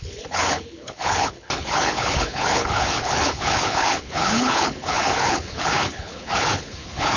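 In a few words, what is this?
grater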